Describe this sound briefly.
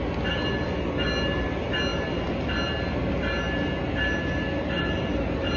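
O gauge Lionel model train running on three-rail track, with a steady rumble of motor and wheels.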